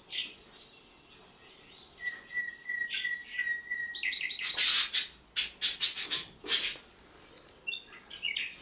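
Small bird chirping: a fast run of repeated high notes about two seconds in, then a cluster of loud, sharp chirps in the middle.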